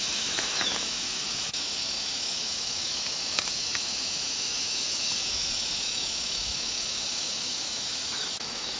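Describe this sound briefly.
A steady, high-pitched chorus of insects.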